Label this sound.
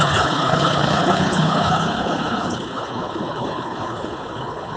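car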